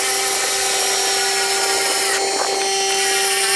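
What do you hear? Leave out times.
Air compressor running with a steady hum and hiss while an air ratchet on its hose is used on the radiator support bolts.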